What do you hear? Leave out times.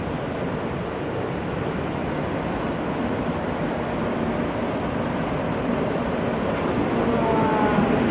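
Rushing water of a jungle stream and waterfall, a steady roar that grows steadily louder.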